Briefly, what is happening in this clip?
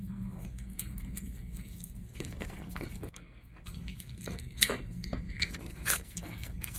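A person biting and chewing crunchy fried food, a Hot Cheetos-coated mac and cheese bite and chicken wings, close to the microphone: irregular crunches and clicks over a low steady hum.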